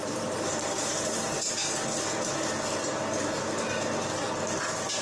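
Electric meat grinder running steadily with a constant hum, mincing chilled beef through a fine 2 mm plate. A brief knock about one and a half seconds in.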